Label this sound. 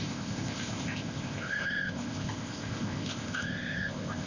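monkey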